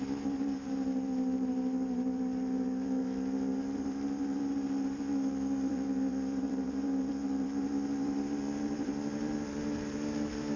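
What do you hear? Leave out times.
Honda CB500 racing motorcycle's parallel-twin engine heard from onboard at full effort.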